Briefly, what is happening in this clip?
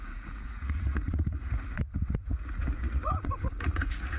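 Sleds sliding fast down a snowy hill: a continuous scraping rumble of runners and plastic on snow, with knocks over bumps and wind on the microphone.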